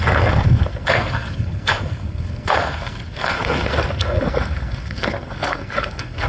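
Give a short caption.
Shallow muddy water sloshing and splashing in irregular strikes as hands and a knife work in it.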